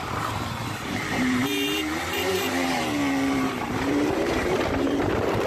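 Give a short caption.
Sport motorcycle ridden hard at speed, heard from on board.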